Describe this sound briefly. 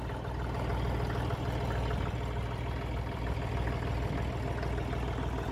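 Massey Ferguson 35 diesel tractor engine idling steadily.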